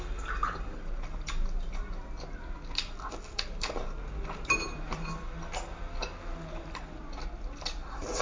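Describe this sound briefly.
Close-miked wet chewing, squishing and lip-smacking of someone eating syrup-soaked sponge rasgulla by hand, with many short sharp mouth clicks.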